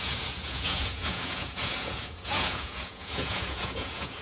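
Cloth rustling with soft handling noises in short, irregular bursts.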